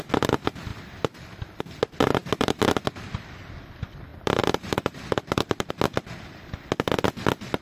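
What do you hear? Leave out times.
Daytime fireworks display.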